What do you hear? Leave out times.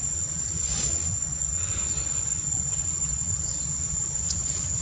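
Insects trilling in one unbroken high-pitched tone, over a low steady rumble, with faint occasional rustles.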